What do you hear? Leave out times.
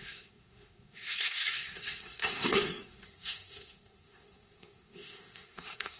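Close-up handling sounds: a plastic squeeze bottle handled and squeezed.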